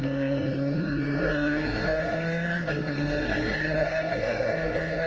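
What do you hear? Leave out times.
Porsche 997 GT3 Cup race car's flat-six engine at high revs under hard acceleration, heard from inside the cockpit.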